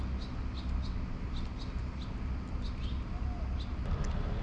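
A small bird chirping over and over, short high chirps about twice a second, over a steady low rumble.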